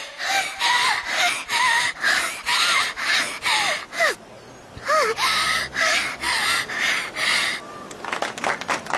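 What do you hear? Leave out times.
A girl panting hard after sprinting.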